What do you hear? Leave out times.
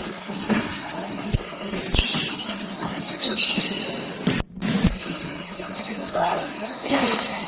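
Basketball game on a hardwood court: the ball bouncing in scattered thuds and sneakers squeaking in short, high-pitched squeals.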